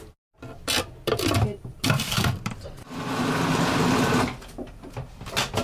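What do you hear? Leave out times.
A few clunks as a food processor is handled.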